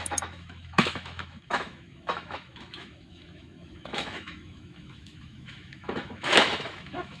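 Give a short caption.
An egrek (long-pole palm sickle) cutting through dry, drooping oil palm fronds.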